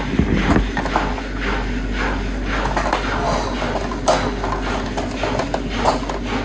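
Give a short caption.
Washing machine in its main wash, the drum turning with pop-it fidget toys inside, giving irregular knocks and thuds over a steady hum.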